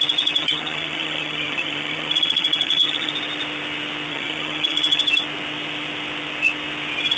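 A small animal calling: four short, faint rattling trills of rapid clicks, one about every two and a half seconds, each growing louder toward its end, over a steady low electrical hum.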